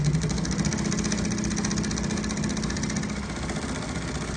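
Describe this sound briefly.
Three-needle feed-off-the-arm chainstitch sewing machine with double pullers running at speed, stitching a seam through denim.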